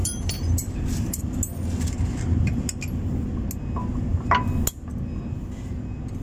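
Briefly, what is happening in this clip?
Light metallic clinks and jingles of steel brake-pad spring clips and new pads being handled and seated in a truck's disc brake caliper.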